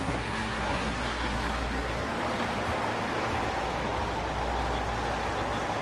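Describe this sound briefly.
Twin Mercury outboard motors running steadily as a center-console boat passes close by, with water churning in its wake.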